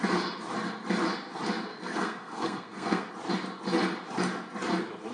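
Sheet-metal fender panel being rolled back and forth through an English wheel under light pressure, stretching it in all directions to finalise its curve: a faint, rhythmic rolling rub of about three strokes a second.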